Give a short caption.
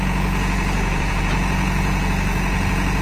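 JCB 3DX backhoe loader's Kirloskar diesel engine running steadily.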